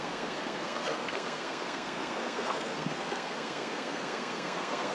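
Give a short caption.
Steady rush of creek water running over a riffle, with a few faint clicks on top.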